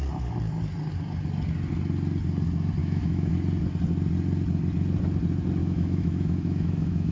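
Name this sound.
car engine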